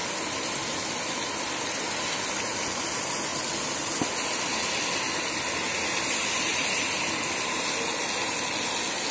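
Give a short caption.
Heavy typhoon rain pouring down: a loud, steady, even hiss of downpour.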